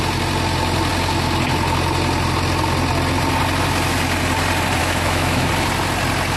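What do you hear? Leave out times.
JCB 3DX backhoe loader's diesel engine running steadily, with a higher hum that rises and falls in spells as the machine works.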